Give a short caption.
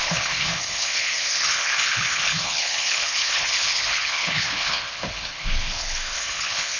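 Diced chicken breast and onions sizzling in a frying pan, stirred with a wooden spatula, with a steady hiss and occasional light knocks of the spatula against the pan.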